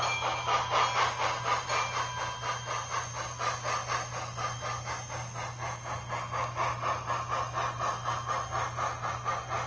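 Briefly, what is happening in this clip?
Steam-locomotive chuffing from the TCS WOW121 sound decoder in an HO-scale brass Santa Fe 2-8-0, played through its small 1-watt speaker.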